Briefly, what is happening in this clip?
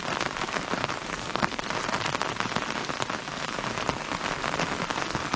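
Steady rain falling, a dense hiss of many small drop impacts.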